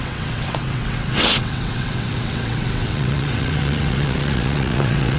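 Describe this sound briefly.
ATV engine running at a steady pitch, growing steadily louder as it approaches.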